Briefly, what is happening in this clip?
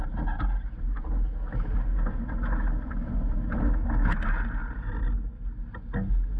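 Wind buffeting a GoPro microphone over water rushing and splashing along the hull of a Vaucluse Junior sailing dinghy running under spinnaker. Irregular slaps of chop against the hull come through.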